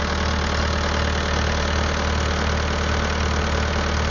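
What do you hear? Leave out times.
Bobcat A300 skid steer's 81 hp Kubota turbo diesel idling steadily.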